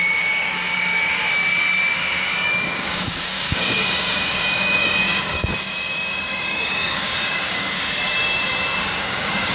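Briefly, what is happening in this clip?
Green Mamba jet car's jet engine running: a steady loud rushing noise with a high whine that slowly rises in pitch.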